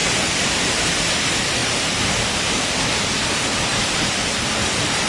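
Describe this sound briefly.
Wildensteiner Wasserfall, a 54 m free-falling waterfall, pouring into its plunge pool: a steady, even rushing hiss.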